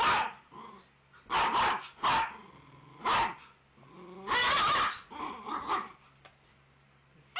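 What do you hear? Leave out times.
Young miniature pinscher puppy barking at a blower it is scared of.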